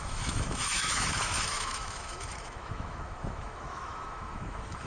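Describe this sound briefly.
Shallow water sloshing and splashing in short, irregular bursts as a metal detector coil is swept through it and boots wade in the wash.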